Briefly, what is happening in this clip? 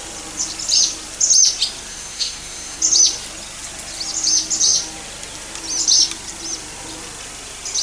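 Small songbirds chirping.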